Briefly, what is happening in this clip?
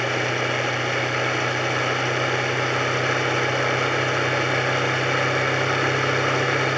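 Motorcycle engine running steadily at cruising speed, heard from the bike itself along with road and wind noise.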